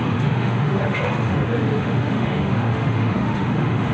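Busy city street-corner ambience: a steady rumble of passing traffic with people talking nearby, and a short pitched sound about a second in.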